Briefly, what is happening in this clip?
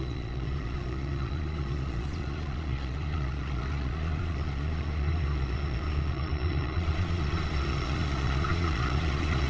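Diesel-electric locomotives of a loaded iron-ore train working hard up a grade: a steady, heavy engine rumble that grows steadily louder.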